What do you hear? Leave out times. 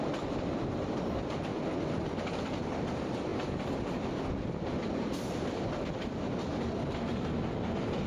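Vintage Lo-V subway car running along elevated track: a steady rumble with the wheels clattering on the rails, heard from an open car window as the train comes into a station.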